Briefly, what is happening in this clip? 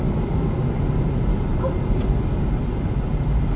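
Steady low rumble of a car's engine and road noise as picked up by a dashcam while driving, with one short car horn toot late on.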